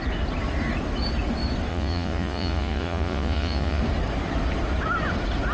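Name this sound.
birds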